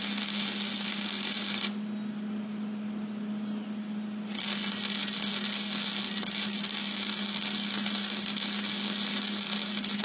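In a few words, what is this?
arc welder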